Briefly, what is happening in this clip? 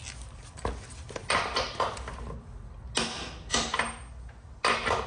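Wrench on a motorcycle's rear axle nut giving sharp metallic clicks in groups of two or three, about ten in all, as the nut is pulled further past its torque to line its slot up with the cotter pin hole.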